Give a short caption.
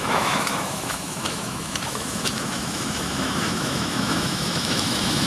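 Vulkan ground fountain firework spraying sparks.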